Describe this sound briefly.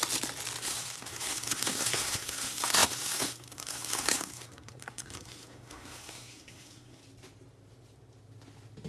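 Plastic packaging crinkling and crackling as it is handled and opened.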